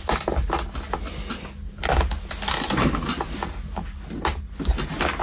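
Socket ratchet clicking in short, irregular runs of sharp clicks as it undoes a nut on a chainsaw's bar cover.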